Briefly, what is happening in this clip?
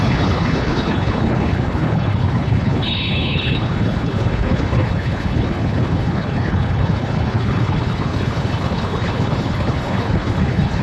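Steady road-traffic noise with wind rushing over the microphone, recorded on the move through city traffic.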